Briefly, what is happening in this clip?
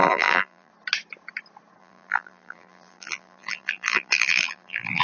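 Hand drill with a crank wheel boring a hole through a plastic meter-case foot: irregular scraping and clicking of the turning gears and bit.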